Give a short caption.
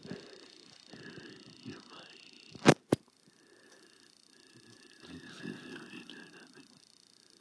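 Indistinct, low mumbled voice sounds that come and go.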